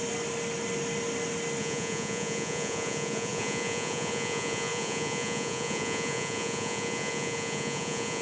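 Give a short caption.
Steady drone of a military transport aircraft in flight, heard from inside, with a steady whine over the engine and airflow noise.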